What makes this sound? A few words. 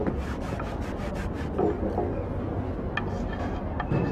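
chalkboard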